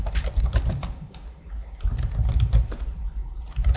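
Typing on a computer keyboard: quick runs of key clicks with a short lull about halfway through.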